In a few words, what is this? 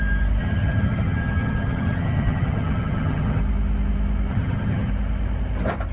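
skid steer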